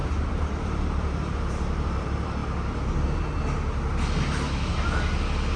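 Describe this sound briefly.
City bus under way, heard from inside the cabin: a steady low engine and drivetrain drone with small rattles and clicks from the body.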